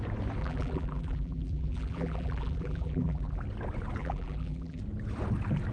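Hand paddle strokes splashing and swishing through the water beside a small plastic boat, over a steady low hum.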